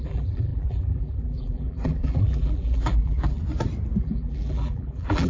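Cut plywood sheets being handled and shifted: single light knocks about two, three and four seconds in, then a cluster of louder wooden knocks near the end, over a steady low rumble.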